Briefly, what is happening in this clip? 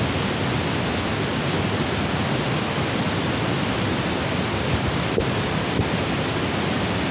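Steady rushing noise of wind on the camera microphone and tyres rolling over a dirt trail as a gravel bike is ridden.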